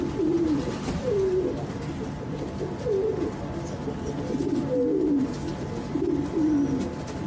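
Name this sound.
pigeon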